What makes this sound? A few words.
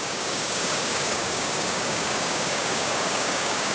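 water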